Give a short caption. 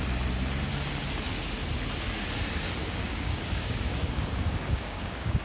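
Steady rain falling and splashing on surfaces, an even hiss throughout, with a low rumble that comes and goes underneath.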